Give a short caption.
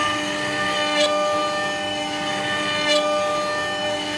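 CNC router spindle cutting wood on a roughing pass.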